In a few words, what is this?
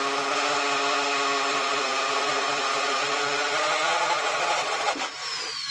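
power drill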